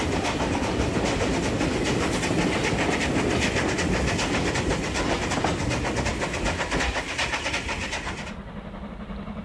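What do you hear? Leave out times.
Steam train on the move, with the running noise of locomotive and carriages on the rails.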